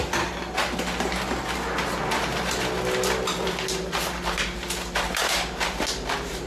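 Plastic bread bag crinkling and rustling as it is handled and wiped down with a cloth: a run of irregular crackles, loudest about five and a half seconds in, over a steady low hum.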